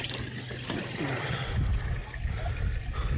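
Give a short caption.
Water trickling, with a steady low rumble underneath.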